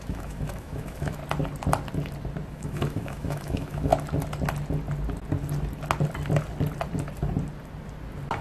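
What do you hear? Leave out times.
Wire whisk stirring thick egg-yolk and flour batter for a chiffon cake in a glass bowl: irregular wet squishing and light clicks of the wires against the glass.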